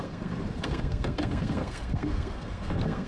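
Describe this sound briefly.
Knocking and rattling on a small fishing boat, with wind on the microphone.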